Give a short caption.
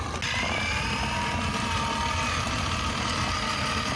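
Recorded motorcycle engine sound, running with rising and falling revs.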